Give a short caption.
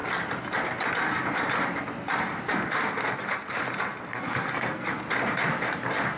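Kobelco SK200-10 hydraulic excavator's diesel engine running steadily.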